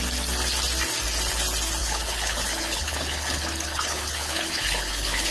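Marinated fish pieces deep-frying in hot oil: a steady sizzling hiss with small crackles throughout.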